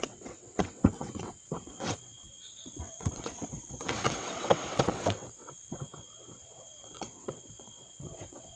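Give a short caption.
Packaging of a toy RC car being opened and handled: scattered clicks and knocks.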